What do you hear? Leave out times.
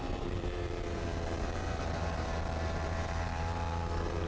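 Kawasaki ZX-25R's 249 cc inline-four engine running at high revs on the move.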